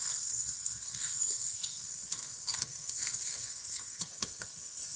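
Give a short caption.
Steady high-pitched drone of crickets or similar forest insects, with a thin steady whine on top, and scattered light clicks and rustles throughout.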